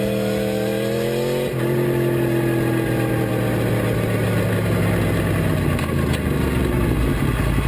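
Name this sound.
motorcycle engine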